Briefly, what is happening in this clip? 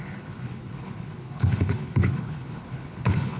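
Keystrokes on a computer keyboard.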